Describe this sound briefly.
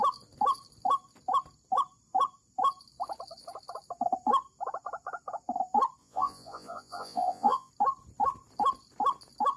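White-breasted waterhen calling.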